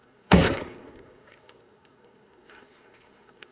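A single heavy axe blow about two-thirds of half a second in, striking the steel plates of a coat of plates armour laid on a wooden stump, with a short ring-out afterwards. The blow cuts through the plate and its leather, shearing rivets.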